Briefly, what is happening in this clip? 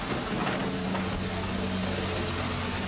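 Hitachi amphibious excavator's diesel engine running steadily, with a few light knocks from the machine as it works in mud.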